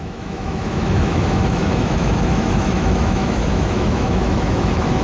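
Steady low rumble of road and engine noise inside a moving vehicle travelling along a highway, growing louder about half a second in and then holding steady.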